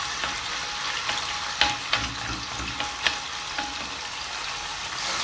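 Diced raw chicken breast sizzling in hot oil in a pan, with a few scrapes and taps of a wooden spatula stirring the pieces.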